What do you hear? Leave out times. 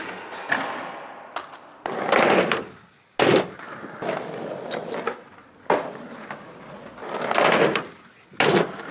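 Skateboard wheels rolling on smooth concrete, cut by many sharp clacks of the board popping, landing and striking obstacles.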